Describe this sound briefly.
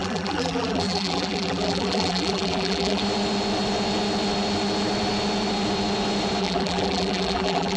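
A small camera drone's electric motors and propellers heard from its own onboard camera: a steady loud hum with a high whine over it, and wind rumbling on the microphone.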